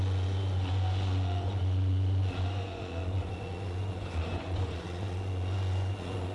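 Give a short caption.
BMW K1100LT's inline four-cylinder engine running under way, its pitch rising and falling several times with brief dips in loudness as it pulls and eases off, over a steady low rumble.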